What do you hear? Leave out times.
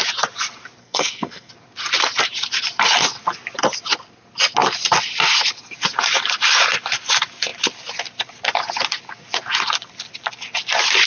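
Paper pages, tags and inserts of a handmade junk journal being turned and handled: irregular rustling and crinkling of book and coffee-dyed paper, with sharper paper flicks in between.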